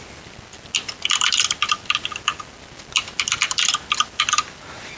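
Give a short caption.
Typing on a computer keyboard.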